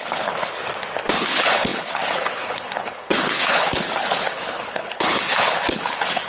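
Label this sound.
firework cake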